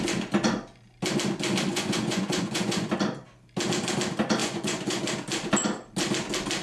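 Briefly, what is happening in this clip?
Royal 440 manual desktop typewriter being typed on.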